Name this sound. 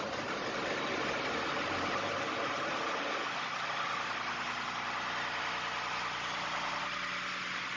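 diesel engine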